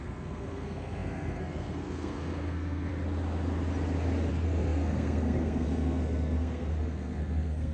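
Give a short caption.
Road traffic.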